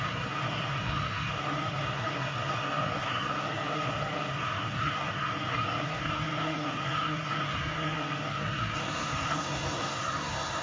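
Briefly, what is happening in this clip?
Homemade belt-driven table saw running steadily while its blade rips a strip off the edge of a wooden board.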